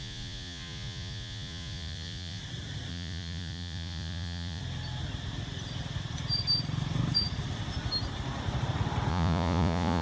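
A motor vehicle on a road, its low rumble growing louder toward the end, over a steady high insect drone. A few short, high chirps come about six and a half seconds in.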